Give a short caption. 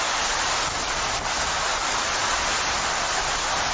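Hurricane-force wind and heavy rain, a steady, dense rushing noise that does not let up, with an uneven low rumble of wind buffeting underneath.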